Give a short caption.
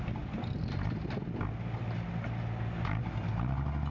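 Six-wheel dump truck's diesel engine running steadily at raised revs while its hydraulic hoist tips the bed. The load of soil and rocks slides off with scattered knocks and clatters.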